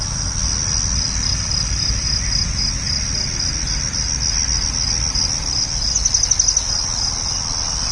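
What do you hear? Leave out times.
Insects in the orchard trilling steadily in a continuous high-pitched chirring, over a low rumble.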